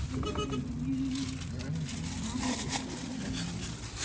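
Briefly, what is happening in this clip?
Steady low rumble of a car heard from inside the cabin, with the rubbing and knocks of a phone being handled against the microphone.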